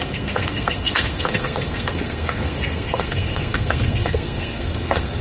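Knives tapping on wooden chopping blocks as shallots and chilies are chopped by several people at once: quick, irregular taps, with one sharper knock about a second in.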